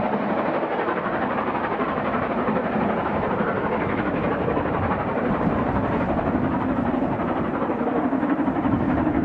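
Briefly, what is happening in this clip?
LMS Princess Royal class four-cylinder Pacific steam locomotive 6201 Princess Elizabeth working hard up a gradient with a train of coaches. Its exhaust and the running of the train make a steady, dense sound as it draws away.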